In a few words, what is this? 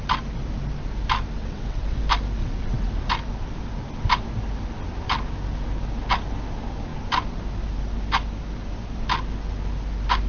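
clock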